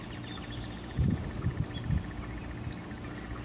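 Outdoor ambience: faint short bird chirps over a steady faint insect trill. A few low bumps come near the middle and are the loudest part.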